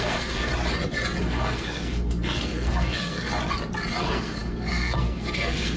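Wooden spoon stirring sugar into water in a saucepan, scraping around the bottom and sides of the pan in repeated strokes, dissolving the sugar for a syrup.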